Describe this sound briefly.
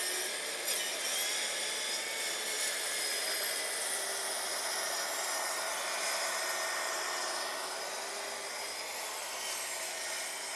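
Cordless plunge saw (track saw) cutting through a laminated wood board along its guide rail: a steady motor whine under load with the blade rasping through the wood.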